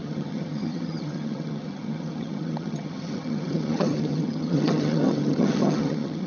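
Steady low rumble of wind on the microphone, with two sharp clicks about three and a half and four and a half seconds in and a few softer knocks just after.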